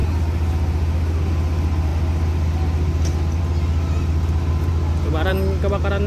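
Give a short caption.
Fire truck engine running steadily under load as the aerial ladder is raised, a constant low drone. Voices are faintly heard in the background.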